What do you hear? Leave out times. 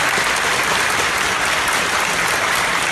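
Theatre audience clapping loudly and steadily, many hands together.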